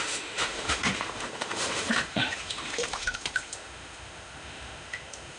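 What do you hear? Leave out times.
A hand dipping into a bucket of live minnows.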